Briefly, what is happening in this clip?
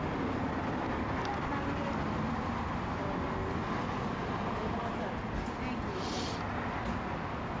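Street traffic.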